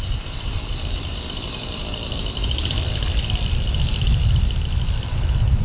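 Wind and road rumble on a hood-mounted microphone of a moving car, easing off about a second in and building again as the car picks up speed. A faint high buzz rises and fades in the middle.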